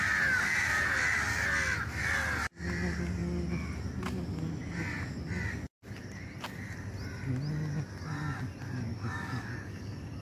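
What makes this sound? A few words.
birds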